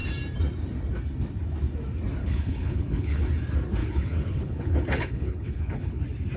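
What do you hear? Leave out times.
Steel wheels of a freight train's covered wagons rumbling past on the rails, with squeals and clanks coming and going.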